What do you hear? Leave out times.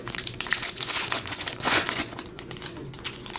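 Foil trading-card pack wrappers being torn open and crinkled by hand, in repeated bursts with short pauses between them.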